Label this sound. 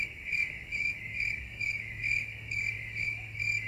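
insect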